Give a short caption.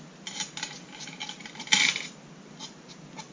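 Nozzle of a plastic tacky glue bottle scratching and tapping along the edge of a piece of card as glue is run around its edges: a string of small scratchy clicks.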